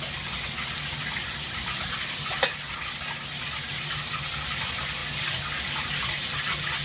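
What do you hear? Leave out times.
Noodles, sliced pork and greens sizzling in a hot wok as they are stir-fried, a steady hiss under a low hum.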